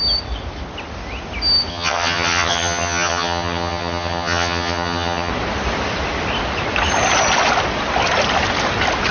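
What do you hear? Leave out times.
Formosan whistling thrush bathing in a shallow stream: repeated bursts of splashing over the steady trickle of running water.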